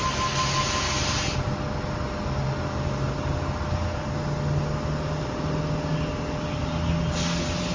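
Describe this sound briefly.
Sydney Trains Tangara electric train standing at the platform with the low hum of its onboard equipment.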